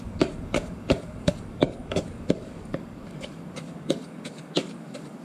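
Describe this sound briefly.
Wooden pestle pounding a moist chili and fermented-soybean paste in a mortar.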